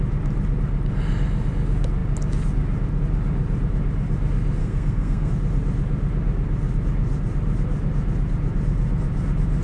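A steady low background hum, with faint, brief scratching of a ballpoint pen shading on chipboard now and then.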